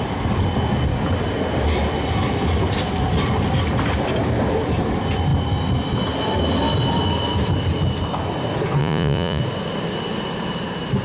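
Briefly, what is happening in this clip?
Low-floor electric trams running on street rails, a Siemens Combino among them: a low rumble of wheels on the track under steady high-pitched whines from the drive.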